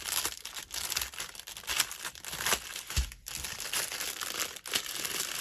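Small plastic bags of diamond-painting drills crinkling as they are handled and shuffled, with many small sharp crackles throughout.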